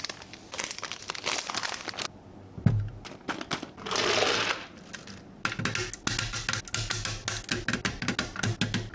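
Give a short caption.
Typing on a SIKAKEYB SK1 aluminium mechanical keyboard: rapid runs of key clicks broken by short pauses.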